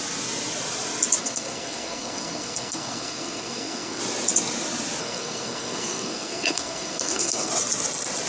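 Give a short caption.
Small, sharp, irregular clicks and taps of plastic model-kit engine parts being handled and fitted together.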